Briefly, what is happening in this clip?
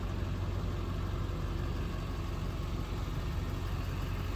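2001 GMC Sierra 2500HD pickup's V8 engine idling steadily.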